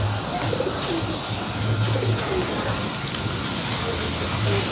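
A dove cooing faintly: short low coos repeated every two to three seconds, with a few faint clicks between them.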